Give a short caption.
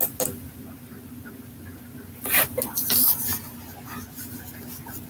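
A few sharp clicks and handling rustles at a desk over a faint steady hum.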